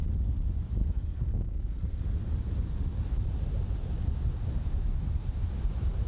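Wind blowing across the microphone, a loud low rumble, with the wash of sea surf behind it.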